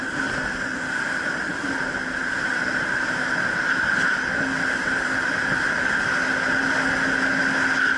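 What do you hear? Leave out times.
Jet ski engine running at a steady cruising speed, a held drone over rushing water and wind noise.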